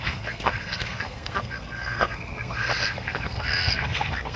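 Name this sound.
duck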